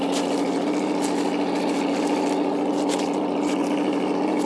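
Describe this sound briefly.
Simulated engine sound from a KYRC sound kit, played through the small speaker of a 1/8-scale RC Land Rover crawler.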